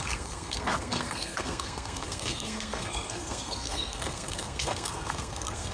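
Footsteps on a dirt garden path: irregular light crunching steps. Short bird calls are scattered among them.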